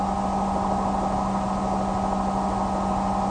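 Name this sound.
intercom hum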